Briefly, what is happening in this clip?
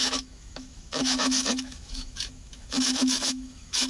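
Curved hand saw drawn back and forth through a green bamboo culm in repeated rasping strokes, the hollow tube ringing with a steady tone on each stroke.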